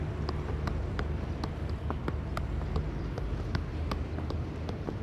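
A football kept up with the feet by a seated player: soft, even taps of the ball on his shoes, about three a second, over a low steady background rumble.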